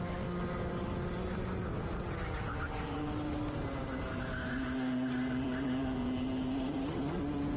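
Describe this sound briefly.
Onboard sound of Rotax two-stroke racing kart engines at race pace.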